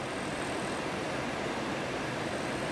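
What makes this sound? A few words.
water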